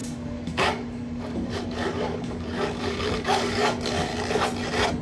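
Homemade PET bottle stripper slicing a plastic bottle into a continuous strip as the strip is pulled through by hand: a dry rasping scrape that is stronger in the second half, with one sharp click about a second in. A steady low hum runs underneath.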